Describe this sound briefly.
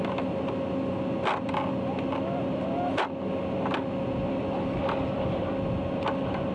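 A steady motor drone holding one pitch throughout, with a few sharp clicks and knocks scattered over it.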